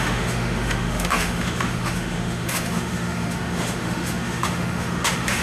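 Long-handled cleaver chopping into a tuna's head, giving irregular sharp knocks of the blade against bone, over a steady low hum.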